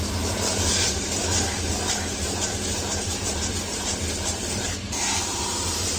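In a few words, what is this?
sanding machine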